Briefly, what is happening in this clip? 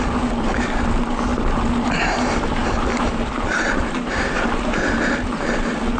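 Mountain bike rolling over a rough, rutted dirt track: steady tyre noise and rattle of the bike.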